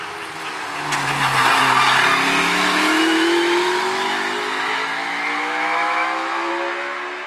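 Single-seater hill-climb racing car accelerating hard past and away up the hill. Its engine note climbs, breaks at each upshift and climbs again. It is loudest two to three seconds in and fades as the car pulls away.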